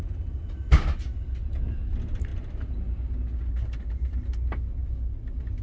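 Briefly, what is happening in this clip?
Amtrak Southwest Chief passenger car rolling slowly, heard from inside: a steady low rumble with scattered sharp clanks and knocks.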